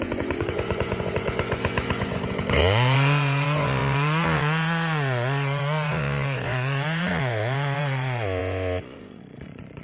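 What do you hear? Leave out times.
Makita (Sachs Dolmar) chainsaw idling.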